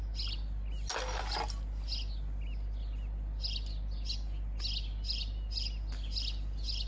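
A small songbird chirping over and over, short evenly spaced chirps at about two or three a second, most steadily in the second half. A brief loud burst of noise about half a second in is the loudest sound, over a steady low hum.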